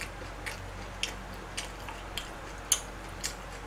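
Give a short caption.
Close-up mouth sounds of a person chewing food.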